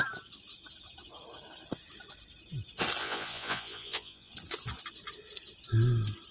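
Steady night chorus of cricket-like insects, one constant high-pitched trill, with scattered clicks and rustling from sticks and a plastic bag being handled to build a fire. The loudest rustle comes about two and a half seconds in.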